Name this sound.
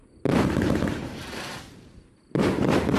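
fireworks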